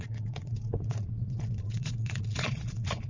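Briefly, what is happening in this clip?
A small mailing package being torn open by hand: irregular rips, crinkles and rustles of paper and plastic packaging, with a few louder tears, over a low steady hum.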